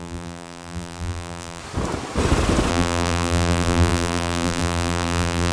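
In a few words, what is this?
rainstorm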